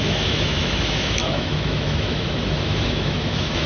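A long draw on a brass and stainless Fuego mechanical vape mod: a steady airy hiss of breath pulled through the mouthpiece that cuts off about one and a half seconds in with a small click. Breath blowing out the vapor follows, over a steady low hum.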